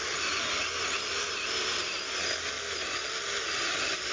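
Jupiter JMCS-18P cordless brushless mini chainsaw with a 4-inch bar cutting steadily through a log thicker than its bar. The motor holds its speed under load without binding or stalling.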